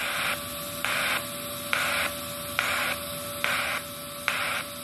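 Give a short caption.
TIG welding arc from a MultiPro TIG 200A-SA inverter welder set near 128 amps, argon-shielded on stainless steel.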